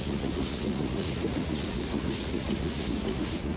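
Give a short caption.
A 1943 Davenport steam locomotive running, heard from the cab: a steady rumble with the clickety-clack of wheels over rail joints.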